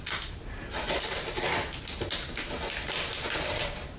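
Fingers scratching and picking at packing tape on a cardboard box, trying to lift the tape's end: a run of short, irregular scratchy strokes.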